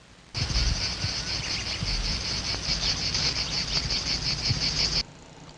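Outdoor insect chorus, a rapid, evenly pulsing high-pitched chirring, over a low rumble of background noise. It starts abruptly about half a second in and cuts off abruptly about five seconds in, at a film cut.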